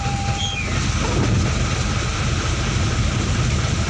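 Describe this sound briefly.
Steady engine rumble of a large vehicle inching along in heavy traffic, heard from inside the cab, under a constant hiss of rain and wet road.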